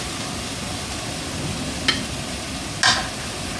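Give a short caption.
Banana fritters frying in hot oil with a faint steady sizzle. Scattered sharp clicks and knocks come from a metal utensil striking the pan and plate as the fried fritters are lifted out.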